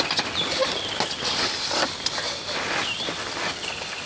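African bush elephants moving through dry bush: scattered sharp snaps and cracks of twigs and brush, the loudest about a second in. A thin high drawn-out tone runs underneath.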